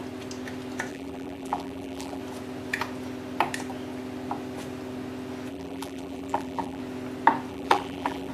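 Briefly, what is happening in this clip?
Wooden spoon stirring thick peanut-butter paste being thinned with water in a stainless steel saucepan: irregular soft clicks and wet squishes as the spoon scrapes and knocks the pan. A steady low hum runs underneath.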